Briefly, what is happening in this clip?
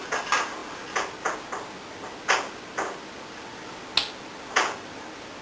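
African grey parrot making a run of about twenty sharp, dry clicks at irregular intervals, some in quick pairs.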